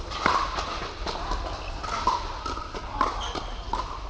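Pickleball paddles hitting a hard plastic ball in a rally: a run of sharp pops at uneven spacing, about two to three a second, echoing in a large hall, with fainter paddle hits from neighbouring courts.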